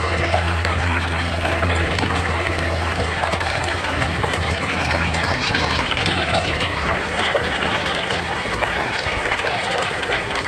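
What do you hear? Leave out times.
A river running steadily, an even rush of water.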